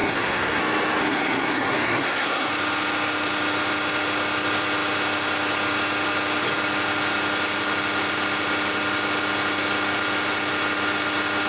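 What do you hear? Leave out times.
Diesel injection pump test stand running a VE rotary injection pump through PowerJet Stage 2 injectors: a steady mechanical whine and hum.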